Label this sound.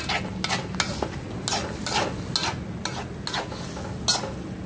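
stirring in wok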